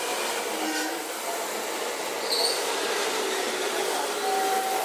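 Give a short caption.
JR West 221 series electric train pulling into a station and slowing, its cars running past close by and getting louder, with a whine that slowly falls in pitch as it slows.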